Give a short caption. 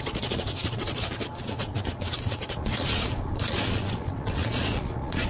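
Kitchen knife slicing fresh pears and knocking on a plastic cutting board.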